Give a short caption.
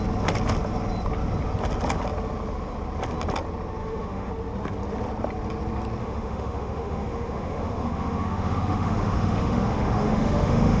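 Motorcycle engine running steadily over a rough gravel road, with low rumble from wind and the road surface.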